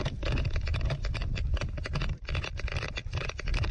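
Wind buffeting and knocking of a harness-mounted action camera on a running husky: a steady low rumble broken by many irregular knocks and scrapes.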